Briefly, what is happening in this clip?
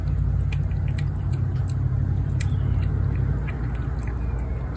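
A cat eating wet food from a plate, its chewing giving small scattered clicks, over a steady low rumble.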